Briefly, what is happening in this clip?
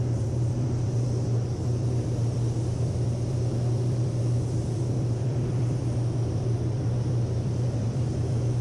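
Paint booth ventilation fans running with a steady, loud low drone, with a faint hiss of air from a spray gun as automotive paint is sprayed.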